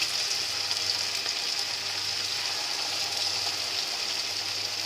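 Freshly added batter-coated cauliflower florets deep-frying in hot oil in a kadai: a steady sizzle with small scattered crackles.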